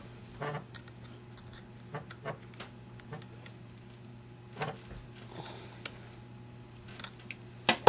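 Needle-nose pliers clicking against a small metal plug prong and the plastic housing as the prong is squeezed onto its wire: scattered light clicks and taps, loudest in a short cluster near the end.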